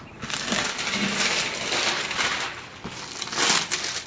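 Clear plastic shrink wrap crinkling and crackling as it is pulled and torn off a cardboard box, in uneven handfuls.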